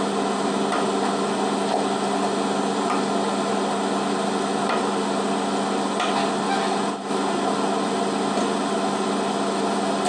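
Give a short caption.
Knife cutting through a fish into steaks.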